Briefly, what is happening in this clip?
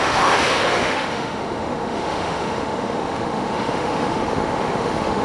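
Steel Tailor portable CNC cutting machine's torch cutting steel plate.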